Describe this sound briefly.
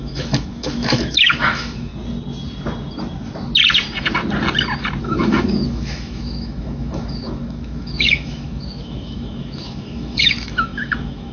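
Pet budgerigars chirping in short, scattered calls.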